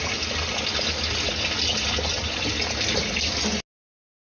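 Mutton stew simmering in its pot: a steady hiss with small crackling bubble pops over a low hum. It cuts off suddenly a little before the end.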